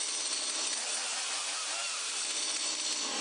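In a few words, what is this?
chainsaw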